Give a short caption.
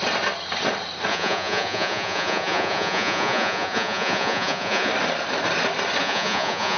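Dump truck's engine running under load as its front plow blade scrapes and pushes through dirt, a steady rushing noise.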